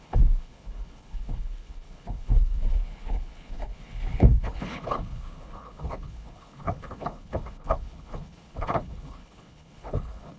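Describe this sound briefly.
Irregular knocks and thumps, some with a low rumble, picked up through an underwater camera housing on a seabed rig as small sharks bump and nose around it.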